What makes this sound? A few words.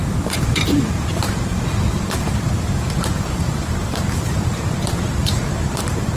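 footsteps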